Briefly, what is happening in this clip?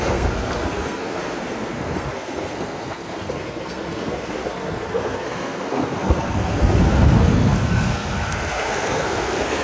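Sea waves washing against a rocky shore, with wind buffeting the microphone. The surf swells and eases several times.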